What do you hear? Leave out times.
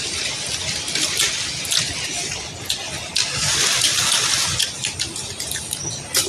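Eating by hand: faint, irregular clicks and small wet smacks as several people pick apart fish and eat, over a soft steady hiss.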